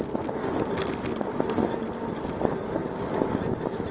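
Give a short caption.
Bicycle rolling along a paved road: a steady rolling rumble and rattle.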